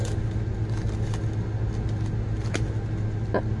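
Small plastic bags of diamond-painting drills being handled, giving a faint crinkle and a few light, scattered clicks over a steady low hum.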